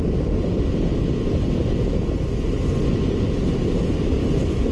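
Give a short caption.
Speedboat engine running steadily as the boat travels at speed, with wind buffeting the microphone.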